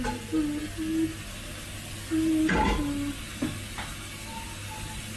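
Salmon fillets sizzling with a faint steady hiss in a ridged grill pan. There is a sharp clatter about three seconds in and a few lighter clicks after it. Short hummed notes come and go over the top.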